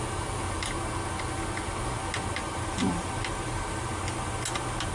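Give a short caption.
Small screwdriver working small screws out of a laptop's top case: irregular, sharp clicks and ticks of metal and plastic, spaced out at uneven intervals, over a steady low hum.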